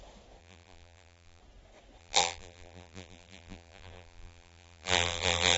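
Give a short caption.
Hand-held electric drill boring a hole through the steel Triumph GT6 windscreen frame, run in a series of short bursts, each trailing off in a falling whine as the motor winds down.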